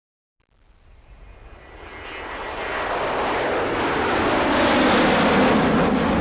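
Jet airliner flying by: engine noise and rushing air that start just under a second in, swell over the next few seconds, then hold loud, with a faint whine early on.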